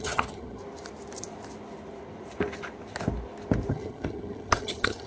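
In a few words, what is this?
slime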